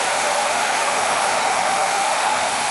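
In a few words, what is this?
jet engine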